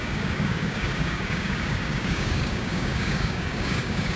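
Steady road and wind rumble inside the cabin of a 2001 Buick Century cruising at about 65–70 mph on the highway.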